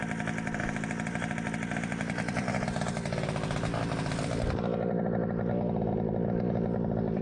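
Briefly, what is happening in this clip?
Small single-cylinder engine running steadily after a cold start.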